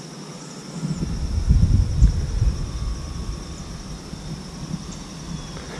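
Wind buffeting the microphone in a low rumble that swells about half a second in, peaks and dies away again, over a steady high chirring of insects.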